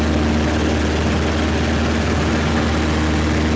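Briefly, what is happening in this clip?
1946 Aeronca Champ's engine and propeller running steadily in flight, heard from inside the cabin.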